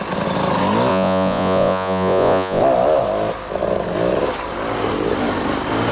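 Enduro motorcycle engines revving hard and dropping back over and over as they climb a rough trail, the pitch rising and falling every second or so.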